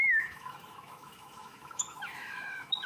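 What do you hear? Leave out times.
Caged wambi mini songbird singing vigorously. It gives a string of separate high phrases of rapid trills, quick repeated notes and falling slurred whistles.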